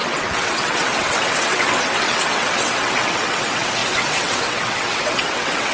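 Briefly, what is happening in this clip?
Heavy rain pouring steadily, a dense hiss of drops with scattered sharper patters.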